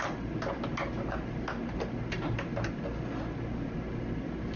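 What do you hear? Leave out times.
Runny sky-blue slime clicking and popping in short irregular snaps as fingers poke and squish it against a tabletop, over a steady low hum.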